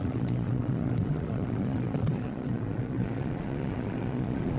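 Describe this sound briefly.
Handling of a small eyeshadow palette (Huda Beauty Topaz Obsessions) and its cardboard packaging as it is pulled from the box and opened.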